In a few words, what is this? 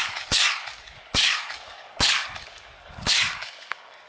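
rifle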